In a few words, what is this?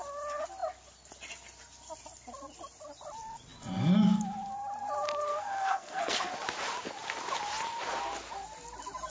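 chicken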